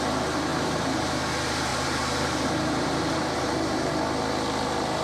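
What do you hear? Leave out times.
High-pressure drain jetter running steadily at about 5,000 PSI, its pump holding a steady note under the spray of a Direct Hit Penetrator nozzle's water jet cutting into a wooden plank.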